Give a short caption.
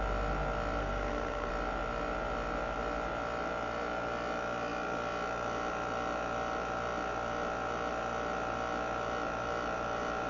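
Mastercool 69110 refrigerant recovery machine running steadily, its compressor drawing refrigerant out of the car's A/C system: a constant mechanical hum with a steady high whine.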